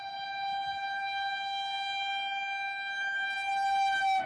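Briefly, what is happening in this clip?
A WAP-7 electric locomotive hauling an express train gives a short horn note.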